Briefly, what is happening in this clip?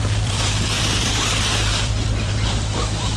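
Brushless-motored FTX Carnage RC truck driving over dry fallen leaves: the electric motor whines, rising and falling with the throttle.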